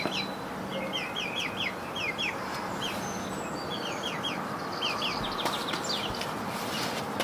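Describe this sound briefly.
A handheld gas canister torch blowing a steady hissing flame into a wood-fired oven.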